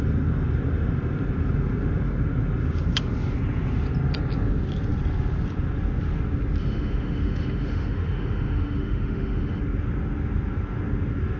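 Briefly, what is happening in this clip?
An engine running steadily with a low drone.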